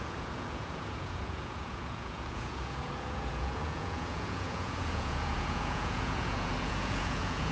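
Steady low rumble of road traffic and car engines, growing a little louder in the second half.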